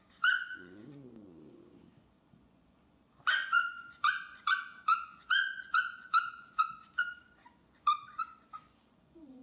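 A Chihuahua vocalising. It gives one sharp high yip, then a low wavering grumble for about a second, then a quick run of about a dozen high yips, two or three a second, growing fainter near the end, and a short low grumble to finish.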